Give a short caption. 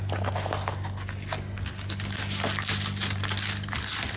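Crinkling and rustling of a plastic-covered diamond painting canvas being handled and smoothed flat by hand.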